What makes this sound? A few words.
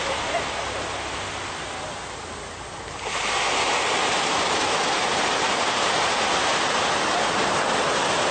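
surf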